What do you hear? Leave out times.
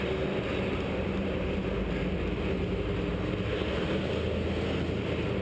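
City street traffic and a steady low rumble of wind and jostling on a chest-mounted action camera while jogging.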